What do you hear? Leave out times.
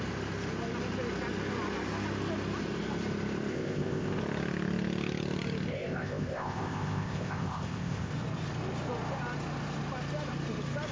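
Motorcycle engine running steadily while riding along a road, with wind rushing over the phone's microphone.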